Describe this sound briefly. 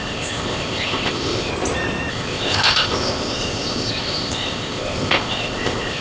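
Songbirds chirping steadily in the background, with a few sharp clacks and scrapes of a shovel working loose sawdust.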